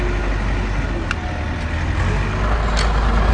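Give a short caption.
Heavy truck-style diesel engine running at a steady low idle.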